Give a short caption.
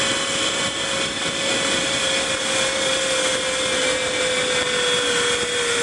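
Zipline trolley pulleys running along the steel cable at speed.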